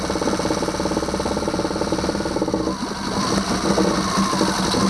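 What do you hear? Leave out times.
2009 Yamaha 6 hp four-stroke outboard's single-cylinder engine running steadily after starting.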